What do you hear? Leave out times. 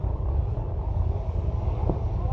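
Low, steady rumble of distant off-road racing motorcycles under faint, indistinct voices.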